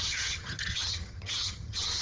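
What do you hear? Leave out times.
Aerosol spray-paint can hissing in repeated bursts of varying length, stopping and starting between strokes as a graffiti outline is painted on a wall. A few brief low thuds come in between.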